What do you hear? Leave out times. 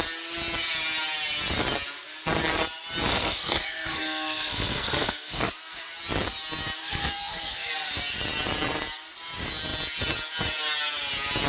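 Saw cutting in rapid back-and-forth strokes, each stroke with a rasping, squealing pitch.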